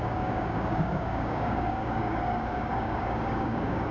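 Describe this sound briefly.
Osaka Metro 25 series subway train running in a tunnel, heard from inside the car.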